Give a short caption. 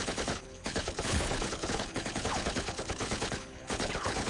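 Rapid automatic gunfire, fired at the flying monsters from the soldiers' blasters. It runs unbroken for most of the stretch.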